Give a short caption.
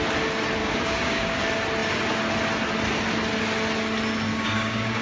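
Fully automatic horizontal hydraulic baling press and its feed conveyor running: a steady mechanical noise with steady humming tones.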